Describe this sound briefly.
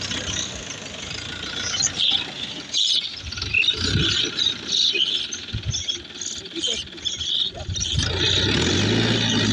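Mahindra Yuvo 575 tractor's diesel engine running while ploughing. It is faint, with scattered short clicks, for the first part.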